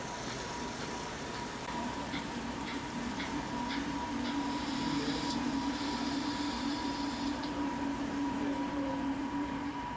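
OO gauge model steam tank locomotive running along the layout with a brake van: a steady hum with a few light regular clicks, over the busy background noise of an exhibition hall.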